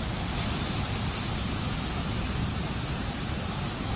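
Steady beach ambience: an even wash of surf noise with a low rumble underneath and no distinct events.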